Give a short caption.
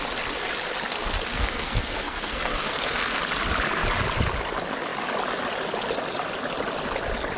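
Canal water flowing, a steady continuous rush, with a few brief low rumbles.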